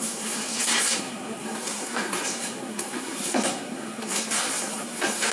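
Scattered light knocks and clicks with a short rustle about half a second in and the loudest knock near the end: handling noises of someone moving about and picking things up in a small room.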